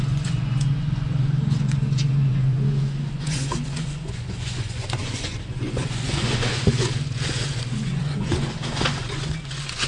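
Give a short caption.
Packing tape being torn and a cardboard shipping box scraped and rustled by hands as it is opened, in short irregular scratches.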